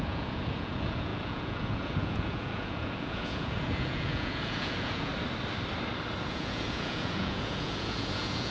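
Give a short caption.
Steady city traffic noise.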